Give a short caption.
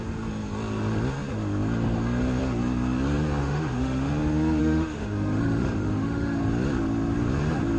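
Yamaha WR250R's 250 cc single-cylinder four-stroke engine being ridden up a gravel trail, on and off the throttle, its pitch rising and falling continually.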